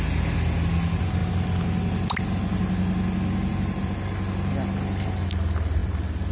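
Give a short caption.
A car engine running steadily with a low hum.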